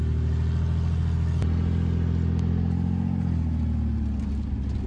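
1998 GMC Sonoma pickup's engine and exhaust heard from inside the cab while driving: a steady, loud drone under throttle that eases off about three seconds in.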